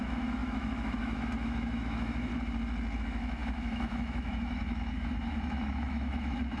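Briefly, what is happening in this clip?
Super stock race car's engine running hard at racing speed, heard from inside the car, a loud steady drone whose pitch rises and falls slightly lap by lap.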